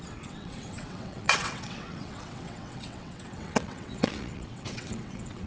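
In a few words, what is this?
softball bat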